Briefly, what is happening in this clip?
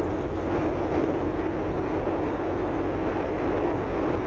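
Car driving steadily along an unpaved dirt road, with engine and tyre noise running on without a break.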